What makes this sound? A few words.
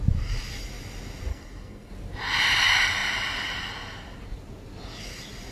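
breathing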